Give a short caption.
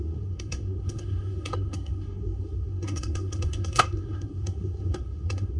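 Steady low hum inside a Siemens Viaggio Comfort railway passenger coach standing at a station platform.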